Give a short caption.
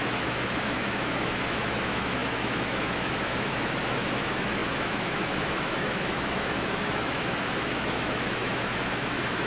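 Aquarium filtration running: a steady, even rush of water that stays level throughout.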